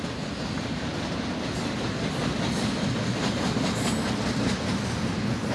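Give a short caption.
Double-stack intermodal freight train's well cars rolling past: a steady heavy rumble and clatter of steel wheels on the rails.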